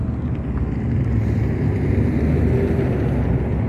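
Wind buffeting a phone microphone outdoors: a steady, low rumbling rush.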